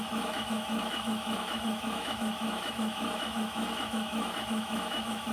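High-pressure air compressor running with a steady pulsing beat a few times a second, pumping a 180cc airgun air cylinder partway up, about 100 bar on the way to 200 bar.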